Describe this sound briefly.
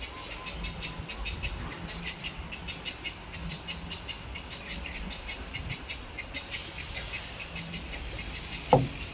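Outdoor park ambience.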